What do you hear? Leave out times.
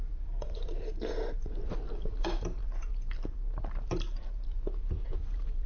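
Eating kuay jap noodle soup close to a clip-on mic: slurping broth from a metal spoon and chewing.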